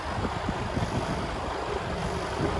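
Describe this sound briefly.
A heavy truck's diesel engine idling with a steady low rumble.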